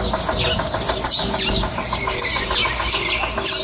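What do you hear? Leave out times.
Pruning shears snipping butterbur stalks, a sharp click with each cut, over a steady low hum.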